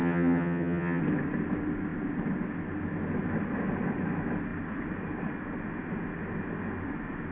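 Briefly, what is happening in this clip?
PVS 125 H micro-cut emulsifier, a 15 kW fine-cutting machine, running steadily under load while it emulsifies hollandaise sauce.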